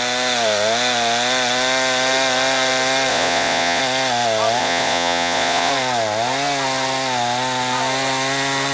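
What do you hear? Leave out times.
Two-stroke chainsaw running at full throttle while cutting through a large log. The engine note holds steady, dipping in pitch briefly several times as the chain bites under load.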